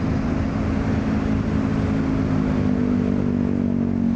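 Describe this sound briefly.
Steady, loud road traffic noise.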